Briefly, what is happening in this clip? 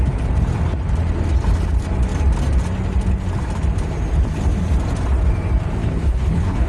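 Steady low engine and road rumble of a moving vehicle, heard from inside the cabin as it drives along a highway.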